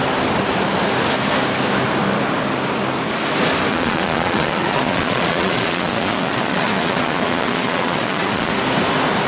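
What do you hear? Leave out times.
Gentle surf: small waves breaking and washing up onto a sandy beach in a steady wash, with faint low tones held steadily underneath.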